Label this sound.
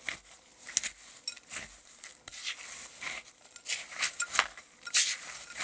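spatula in bowl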